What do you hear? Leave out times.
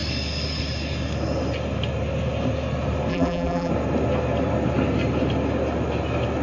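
El Chepe passenger train running along the track.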